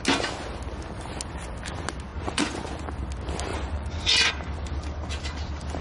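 Wood fire burning in a small cylindrical steel stove, over a steady low rumble, with a few sharp cracks and knocks as a split log is fed in through its open door. There is a short rustling scrape about four seconds in.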